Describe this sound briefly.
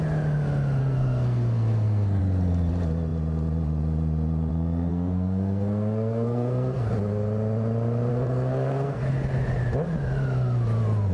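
Honda CB650F inline-four engine through an aftermarket CS 4-2-1 full exhaust, heard from the rider's seat.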